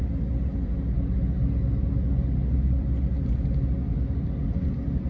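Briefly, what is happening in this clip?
Intercity bus running on the road, heard from inside the passenger cabin: a steady low rumble of engine and road noise.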